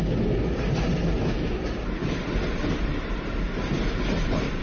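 Toy train running past on model track: a steady rattling rumble of plastic wagons rolling, with irregular clicks as the wheels cross the rail joints.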